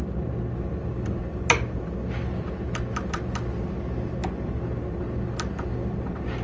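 Hook pick raking and lifting pins inside a challenge-lock cylinder held under tension, giving small scattered metallic clicks: the loudest about one and a half seconds in, then a quick run of four and a few more spaced out. A faint steady low hum sits underneath.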